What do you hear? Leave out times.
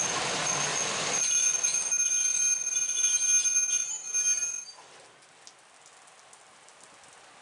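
Long train of cement hopper wagons rolling past, a steady loud rush of wheels on rail.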